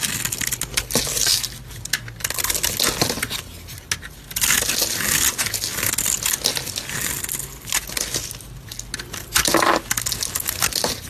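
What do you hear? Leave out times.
Utility-knife blade carving into hard bars of soap: dry, crisp scraping and crackling as curls and flakes break away, with sharp snapping cracks here and there.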